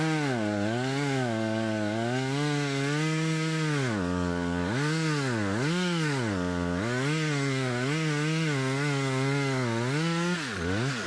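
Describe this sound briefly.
Two-stroke chainsaw making the felling back cut in a white pine trunk, its engine speed rising and falling as it works through the wood.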